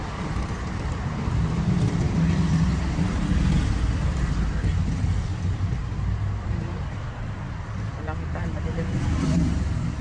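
Low, steady rumble of a car's engine and road noise heard from inside the cabin while it creeps along in slow traffic, with a brief bump near the end.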